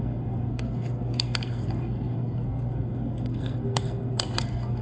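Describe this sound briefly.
A utensil clicking and scraping against ceramic bowls as thick yogurt dressing is scraped out onto sliced cucumber. There are a few scattered sharp clicks over a steady low hum.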